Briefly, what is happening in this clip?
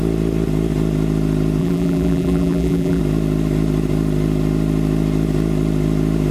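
2013 Kawasaki ZX-6R 636's inline-four engine idling steadily through a Racefit carbon slip-on exhaust.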